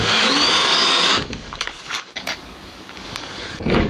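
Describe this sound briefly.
Cordless drill running a countersink bit into screw holes in a wood panel, in several short runs. Each run has a whine that rises as the motor spins up, and clicks and knocks of handling come in between. The screw heads were not sitting flush, so the holes are being countersunk.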